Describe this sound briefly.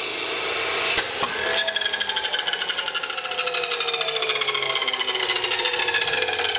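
Abrasive-wheel chop saw running and grinding through steel square tubing with a loud, steady, harsh noise.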